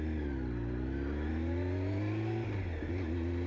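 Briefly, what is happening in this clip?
Engine sound from a Honda CBR 600 F4 inline-four sitting at idle in traffic.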